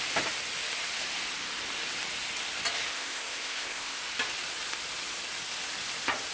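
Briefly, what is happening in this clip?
Meat and shrimp in sauce sizzling steadily on a Blackstone steel flat-top griddle, while a metal spatula scrapes and clacks against the griddle surface as the food is turned.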